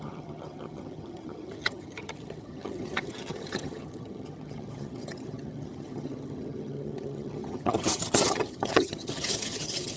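Cloth rustling as t-shirts and towels are pulled off ceiling pins and folded, with a few light clicks; the rustling is loudest near the end.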